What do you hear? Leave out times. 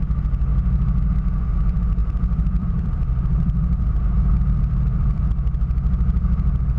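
Small engine of a railroad speeder idling steadily.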